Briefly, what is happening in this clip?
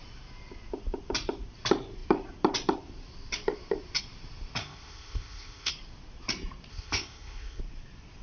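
Mallet tapping a ceramic floor tile down into its bed of tile adhesive.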